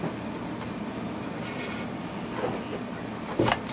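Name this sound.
electrical connector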